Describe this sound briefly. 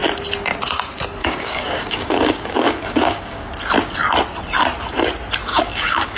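Teeth biting into a large block of hard clear ice and crunching the pieces.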